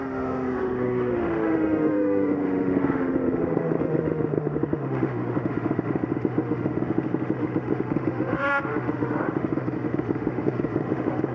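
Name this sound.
snowmobile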